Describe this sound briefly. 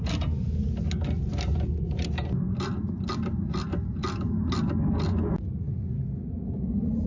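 Hand ratchet wrench clicking in quick runs of strokes while tightening the nut on a new sway bar link.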